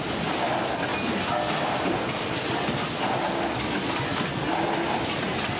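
Automatic packaging machines and conveyors running together, making a loud, steady mechanical clatter of rapid clicks.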